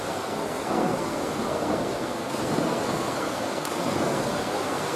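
Steady rushing, splashing water noise with faint, indistinct voices.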